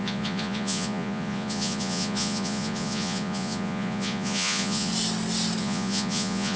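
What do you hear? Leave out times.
Aerosol spray paint can hissing.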